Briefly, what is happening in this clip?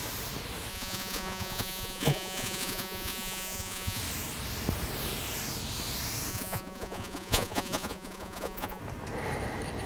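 Damp cloth wiped across a chalkboard in long rubbing strokes, a steady rushing swish.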